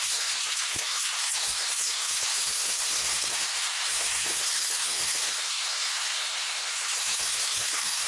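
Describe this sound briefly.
Tent fabric rustling softly as it is handled and pulled back.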